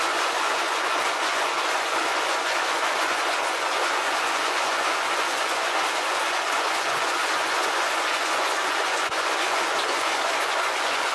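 Steady, even hiss with faint scattered ticks and no distinct tool strikes.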